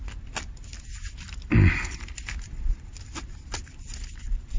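Zipper on a fabric survival-belt pouch pulled slowly around in small tugs, with faint clicks and a short rasp about two seconds in. The zipper is binding on the bag inside.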